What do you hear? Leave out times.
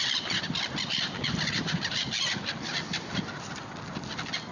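Flock of Canada geese honking.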